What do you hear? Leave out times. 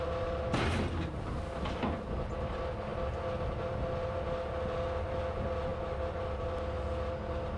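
Heavy rotator tow truck's diesel engine running steadily with a steady whine while its boom winches pull on a tipped, loaded grain trailer.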